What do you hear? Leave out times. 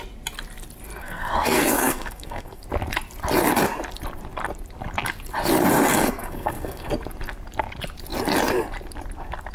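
A person slurping instant noodles off chopsticks.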